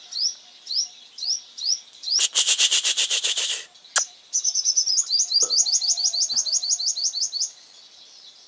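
A sunbird decoy calling hard: a steady series of sharp, rising high chirps, then a fast buzzy trill about two and a half seconds in, and a rapid run of chirps. A single sharp click comes about three and a half seconds in.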